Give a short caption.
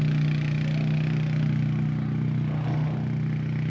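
A steady low mechanical hum, like an engine running, with a fainter hiss above it.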